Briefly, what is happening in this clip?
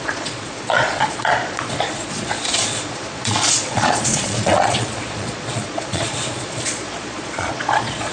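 English bulldog licking an ice cream cone held out by hand: a run of short, irregular wet tongue smacks and laps.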